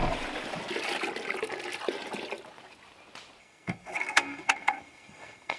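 Water poured from a 5-gallon plastic pail into a small metal pail, a steady splashing pour that stops about two and a half seconds in. About four seconds in comes a thump, then a few sharp, splashy clicks as a dog laps from the metal pail.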